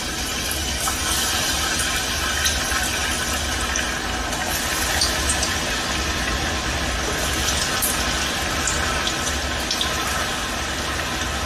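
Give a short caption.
Battered cauliflower pieces deep-frying in hot oil in a small stainless saucepan: a steady bubbling sizzle with many scattered pops and crackles.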